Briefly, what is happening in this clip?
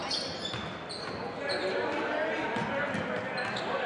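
Basketball game sounds in a large echoing gymnasium: a basketball dribbled and bouncing on the hardwood court, with players and spectators calling out.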